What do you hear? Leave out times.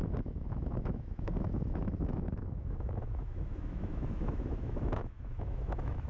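Loud, steady wind rumble on the microphone of a moving Kymco Xciting 250 maxi-scooter, with the scooter's running noise mostly buried beneath it.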